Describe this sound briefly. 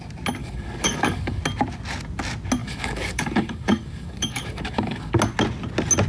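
Loose metal engine parts being rummaged through in cardboard boxes.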